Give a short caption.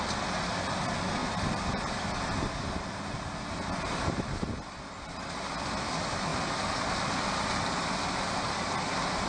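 Rice combine harvester running steadily while it cuts and threshes.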